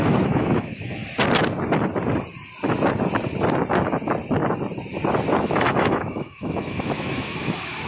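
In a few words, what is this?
wind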